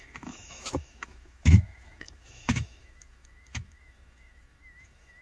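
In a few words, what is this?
warble tone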